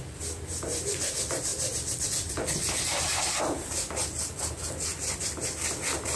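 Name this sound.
paintbrush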